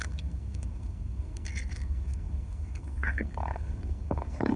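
A hen's egg being cracked and opened over an enamel mixing bowl: a few soft clicks and knocks of shell against the bowl, the sharpest two about four and a half seconds in, over a low steady rumble.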